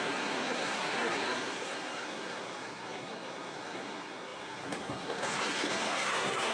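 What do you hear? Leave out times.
Ocean surf: waves breaking and washing in.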